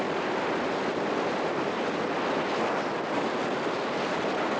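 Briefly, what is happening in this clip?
Steady rush of wind buffeting the microphone of a camera on a motorcycle moving at speed, with no distinct engine note standing out.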